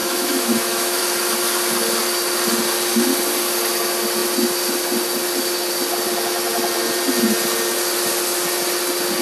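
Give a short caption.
A Stinger I CNC router's spindle motor and dust-collection vacuum running steadily while a 3/8-inch bit cuts circular passes in plastic.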